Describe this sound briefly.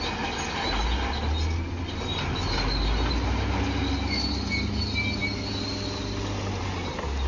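Heavy diesel earthmoving machinery working: a loud, deep engine drone with intermittent high metallic squeals, broken by a couple of abrupt breaks.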